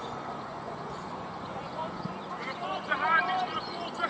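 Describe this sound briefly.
Players' voices calling out across the cricket field, in two spells.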